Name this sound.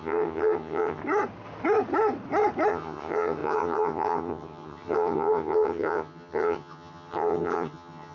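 dog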